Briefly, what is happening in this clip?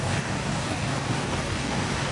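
Antique John Deere tractor engine running hard under load as it pulls the weight-transfer sled, a steady loud engine sound whose low note shifts a couple of times.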